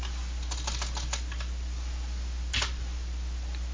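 Typing on a computer keyboard: a quick run of keystrokes about a second in, then one louder click near the three-second mark, over a steady low hum.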